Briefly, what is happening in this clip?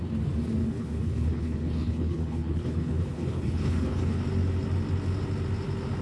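GAZelle route-taxi minibus driving, its engine and road noise a steady low rumble heard from inside the passenger cabin.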